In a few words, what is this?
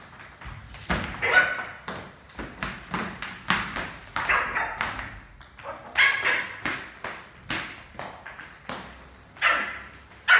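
puppy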